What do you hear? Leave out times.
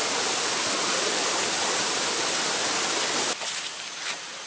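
Rushing water of a small rainforest waterfall and stream, a steady hiss heard across several cut-together clips.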